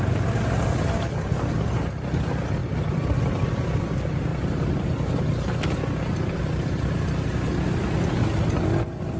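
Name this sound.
ATV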